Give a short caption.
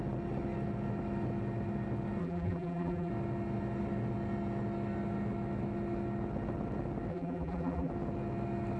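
Helicopter engine and rotor noise heard from on board: a steady drone with a constant low hum that holds the same pitch and level throughout.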